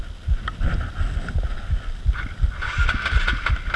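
Wind buffeting the microphone in uneven low gusts, over the steady noise of an enduro motorcycle engine running, which gets louder about three seconds in.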